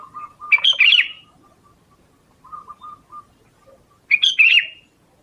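Sooty-headed bulbul (kutilang) singing: two loud, bubbly phrases of quick notes, about half a second in and again about three and a half seconds later. Softer, lower repeated notes come between them.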